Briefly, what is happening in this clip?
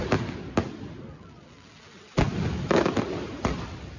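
Mascletà pyrotechnics by Pirotecnia Europla.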